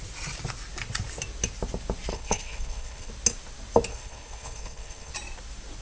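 Soldering iron heating desoldering braid on a circuit-board pad: scattered, irregular faint ticks and crackles of the flux as the wick soaks up the solder, one a little louder about four seconds in.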